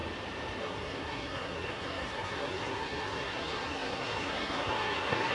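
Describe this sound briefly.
EP20 electric locomotive hauling a passenger train past.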